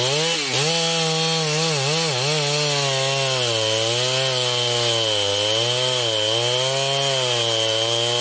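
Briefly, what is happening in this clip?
Large two-stroke chainsaw running at high revs while cutting through trembesi wood, its engine note rising and dipping continuously as the bar bites and the load changes.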